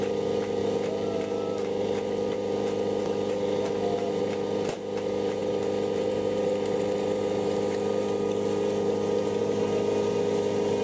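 Portable fire pump's petrol engine running hard at a steady high speed. Near the end its pitch falls sharply as the pump takes up water and starts delivering it.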